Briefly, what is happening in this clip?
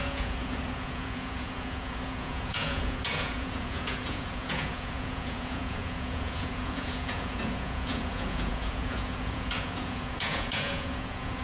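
Shawarma knife and flat scraper clinking and scraping against a vertical rotisserie's steel spit and stainless-steel drip tray as meat is carved off.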